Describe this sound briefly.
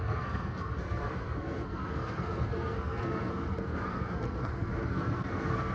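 A San Joaquin passenger train heard from on board.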